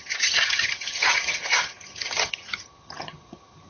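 Crinkling and rustling of a 2013 Topps Chrome baseball card pack being handled, the foil wrapper and cards scraping, for about the first two and a half seconds, then a few light ticks.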